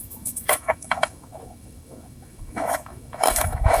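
Metal links of a steel watch bracelet clicking and clinking as the watch is handled: a few sharp clicks in the first second, then a short cluster of them near the end.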